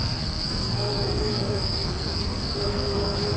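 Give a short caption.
Insects chirring steadily in a high, even band.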